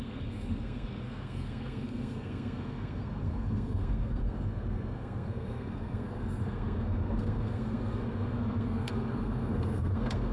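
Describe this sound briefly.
A car driving on a wet road.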